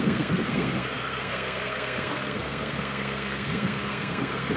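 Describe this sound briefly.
Truck-mounted crane's diesel engine idling steadily.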